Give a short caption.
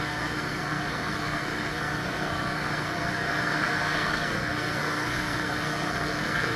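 Pressure washer engine running steadily, with the hiss of a surface cleaner spraying concrete.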